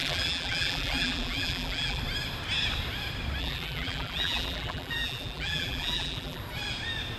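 Rapid high-pitched chirping animal calls, short rising-and-falling notes repeated several times a second and overlapping throughout.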